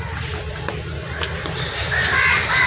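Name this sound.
bird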